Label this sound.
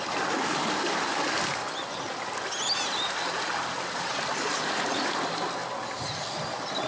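waves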